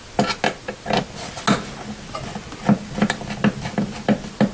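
A screwdriver driving the screws that hold the plastic cover on an Ethernet surge protector box, making a run of light, evenly spaced clicks about three a second.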